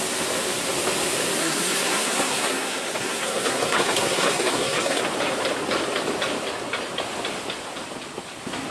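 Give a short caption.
Narrow-gauge steam train hauled by two locomotives, approaching and passing close.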